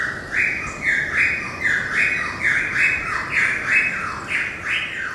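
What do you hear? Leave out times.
A bird calling.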